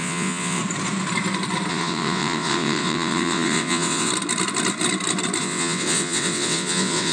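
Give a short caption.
Factory Five GTM's twin-turbo V8 idling steadily.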